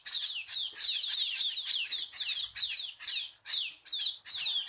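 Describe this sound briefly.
A brood of young munia (emprit) fledglings giving shrill begging calls as they are hand-fed: many rapid, overlapping, downward-sweeping cheeps in a continuous chorus, with a few brief pauses.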